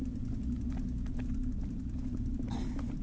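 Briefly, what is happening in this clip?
Steady low rumble of wind and riding noise on the camera's microphone as it moves along.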